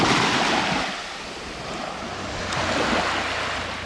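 Sea waves washing ashore: a steady hiss of surf that swells twice, once at the start and again about three seconds in.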